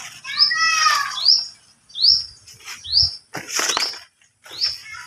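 Birds calling: a short high note repeated about every three-quarters of a second, with a lower falling call about half a second in and again near the end. A brief burst of noise about three and a half seconds in.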